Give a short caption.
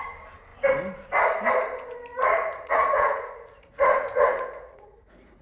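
A dog barking repeatedly in short single and double barks.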